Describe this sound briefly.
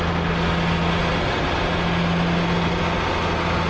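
John Deere 4040's six-cylinder diesel engine idling steadily, a low even hum with a slow regular pulse in it.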